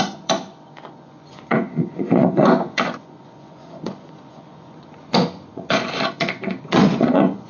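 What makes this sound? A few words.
hand tools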